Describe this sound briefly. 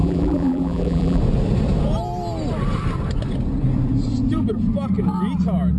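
Supercar engine revving up and down repeatedly.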